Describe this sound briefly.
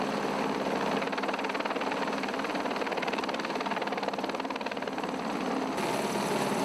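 Helicopter hovering overhead with a rescue basket slung on a long line: steady rotor and engine noise.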